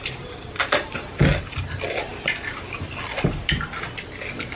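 Close-miked eating sounds: chewing a yellow pepper slice and spicy instant noodles, with irregular sharp clicks and knocks from a metal fork against a glass baking dish.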